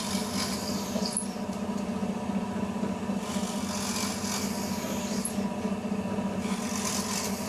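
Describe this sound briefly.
Lumberjack DP13-580B bench drill press running steadily at medium speed with a 4 mm bit, its motor hum constant.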